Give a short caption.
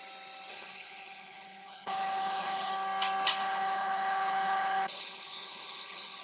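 A woodworking power tool runs with a steady whine while cutting wood, along with a hissing, rasping cutting noise.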